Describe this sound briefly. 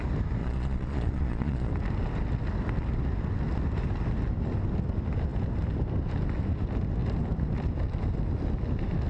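Wind buffeting the microphone of a camera riding on a moving bicycle: a steady low rumble.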